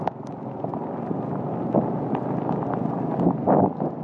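Motorbike riding on a rain-wet road: the engine runs steadily under the hiss of tyres on water and wind on the microphone, with scattered sharp ticks of raindrops. A louder rush comes near the end.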